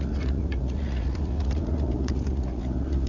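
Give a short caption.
A steady low rumble, with a few light sharp clicks from the spinning rod and reel being handled.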